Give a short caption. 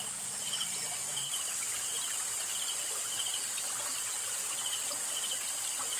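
Night insects.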